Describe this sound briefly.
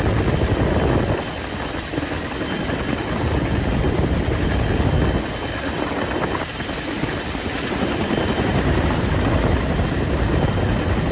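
Helicopter rotor and engine noise, loud and steady, heard from aboard at the open cabin door.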